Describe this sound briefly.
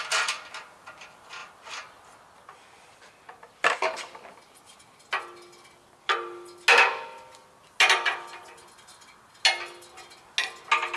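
Clicks, knocks and rattles of a walk-behind string trimmer's metal tube handle and its bolts and knobs being fitted by hand.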